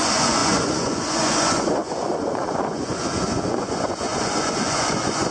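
Diesel engine of a Link-Belt RTC-80100 rough-terrain crane running steadily at idle.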